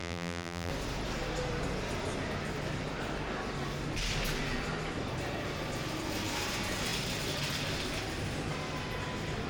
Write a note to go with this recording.
Aleksandra Chciuk, Bartek Talaga